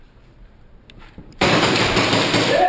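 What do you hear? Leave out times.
Two loud bursts of airsoft gunfire at close range.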